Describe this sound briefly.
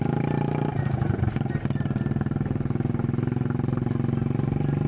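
Small motorcycle engine running steadily while riding, heard from on board, its pitch shifting a little now and then with the throttle.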